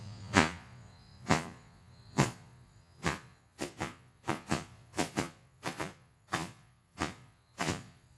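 Hard chopping blows from a long-handled tool striking an old couch, about sixteen sharp whacks. They are spaced about a second apart at first, then come faster, two or three a second, through the middle.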